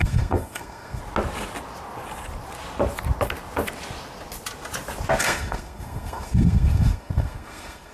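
Hand pressing and rubbing a vinyl badge sticker onto a fire engine's metal cab door: a few low thumps at first, then scattered light clicks and knocks. A short, loud crackle comes about five and a half seconds in, and a brief run of low thumps follows about a second later.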